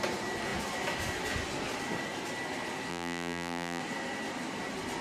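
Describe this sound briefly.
Kam KHM800 haze machine running and pumping out haze: a steady fan-like hiss with a faint high whine.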